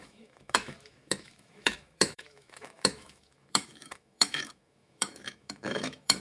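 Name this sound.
fork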